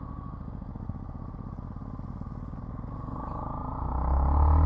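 Motorcycle engine running under way, heard from the rider's own bike, growing louder about four seconds in.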